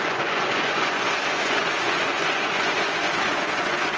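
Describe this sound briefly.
Loose coal pouring off a delivery truck's conveyor and rattling down a sheet-metal chute, a steady dense clatter.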